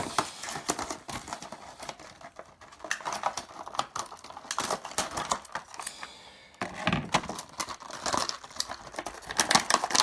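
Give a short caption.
Plastic and paper toy packaging being handled and pulled apart.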